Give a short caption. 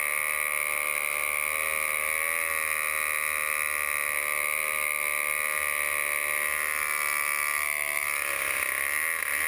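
Racing outboard engine of a C-class racing hydroplane running hard at high revs, heard close up from on board the boat. The note is steady but wavers in pitch a few times.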